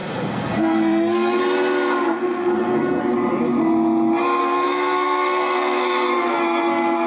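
Steam locomotive chime whistle sounding a chord of several notes in two long blasts, the second starting about four seconds in.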